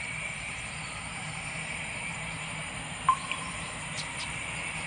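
Airbus A320 jet engines idling at a distance, a steady whine over a low hum. A single short click comes about three seconds in.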